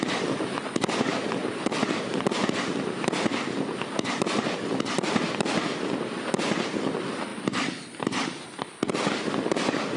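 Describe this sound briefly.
Furor 'Extra Warm' FC30120-2 firework cake, 120 shots of 30 mm calibre, firing.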